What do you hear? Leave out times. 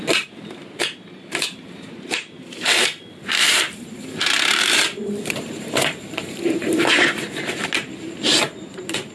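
Small neodymium magnetic balls clicking and snapping together as they are handled and pressed into blocks, with sharp clicks at irregular intervals and a few longer runs of clatter.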